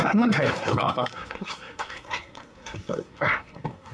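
A man laughing for about a second, then scattered knocks, clatters and footsteps as plastic garden chairs are picked up and moved.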